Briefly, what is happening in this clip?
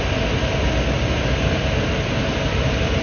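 A steady low mechanical rumble with a faint hum runs throughout.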